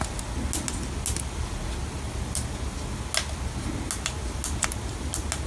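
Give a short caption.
Tactile push-button switches on a small DIY keypad being pressed one after another, giving about eighteen sharp, short clicks at an uneven typing pace.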